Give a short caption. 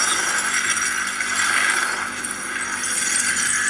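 Masses of dark glass-like shards shattering and clinking: a dense, high tinkling clatter that swells and fades several times.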